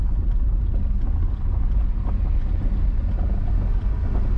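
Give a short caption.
Steady low rumble of a car's engine and its tyres on snowy road, heard from inside the cabin as it creeps along in low gear.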